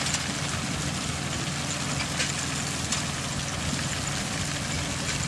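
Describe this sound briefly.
Farmall tractor engine running steadily while pulling a grain binder, with a light clatter from the binder's working parts over it.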